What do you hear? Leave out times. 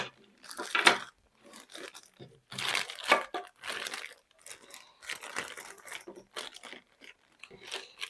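Clear plastic bag crinkling and rustling in short bursts as a mechanic's stethoscope is packed back into it.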